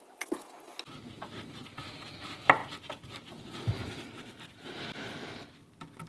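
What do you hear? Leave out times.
Small screwdriver tip scraping and picking at a small brass nameplate on a wooden workbench.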